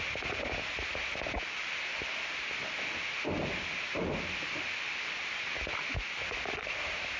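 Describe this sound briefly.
A child tumbling and flipping on a bed: soft thumps of her body landing on the mattress and bedding rustling.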